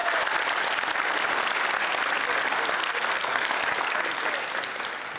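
Audience applauding, a dense steady clapping that begins to die down near the end.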